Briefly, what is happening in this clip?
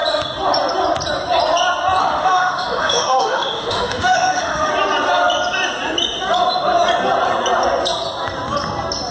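A basketball is dribbled and bounced on a hardwood gym floor, the thuds echoing through a large gym along with players' and spectators' voices.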